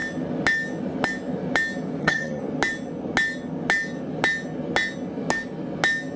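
Blacksmith's hammer striking a hot half-inch square steel bar on the anvil face at a steady pace of about two blows a second, drawing out a taper. Each blow gives a sharp strike with a short, high ring.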